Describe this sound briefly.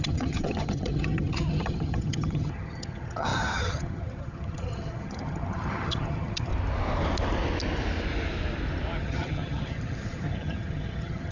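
Low, steady rumble of passing road traffic, with a few sharp clicks.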